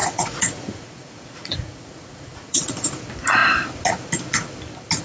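Computer keyboard keys clicking in short irregular runs as a web address is typed, with a brief soft hiss near the middle.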